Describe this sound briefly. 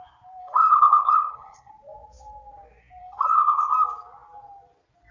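Local wild-type zebra dove (perkutut) cooing.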